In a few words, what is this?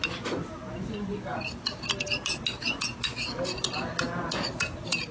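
spoon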